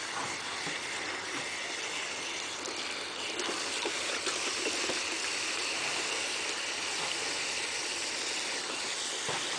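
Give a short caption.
Garden hose running into a plastic kiddie pool: a steady rush of water.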